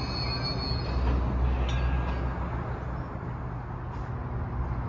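Passing train: a high, steady steel-wheel squeal fades out about a second in, leaving a steady rumble of wheels rolling on the rails with a few faint clicks.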